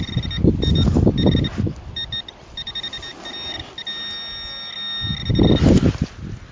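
Metal detector giving a steady high beep tone in broken stretches, signalling a metal target in the dig hole, over the scrape and thud of a small hand shovel cutting into soil. The tone stops about six seconds in, after a last burst of digging.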